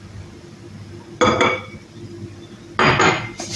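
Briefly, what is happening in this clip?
A metal spoon stirring and scraping thick pancake batter in a bowl.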